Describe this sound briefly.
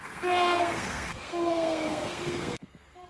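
A rapid run of British passenger train horns, one after another with abrupt cuts: mostly two-note blasts that step between a high and a low note, some short single toots, with the noise of passing trains between them.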